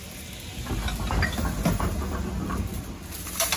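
Thin plastic garbage bag rustling and crinkling as it is handled and filled, with a sharp click about one and a half seconds in, over a low rumble.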